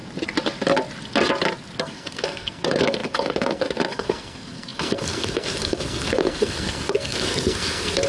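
Chopped onions sizzling as they fry in a metal pot over a wood fire, with a metal spoon scraping and clicking against the pot as they are stirred. The sizzle grows steadier in the second half.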